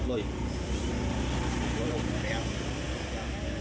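A low, steady engine rumble from a motor vehicle running, with faint speech over it.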